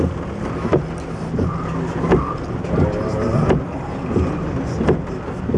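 Car cabin while driving slowly in rain: a steady low engine and road hum, with a sharp click about every second and a half.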